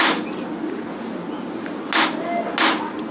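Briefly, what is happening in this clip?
Sharp snapping cracks of sparks as the bare output wires of a homemade 555-timer/IRFZ44N boost converter, stepped up to about 70 V, are touched together in a deliberate short circuit.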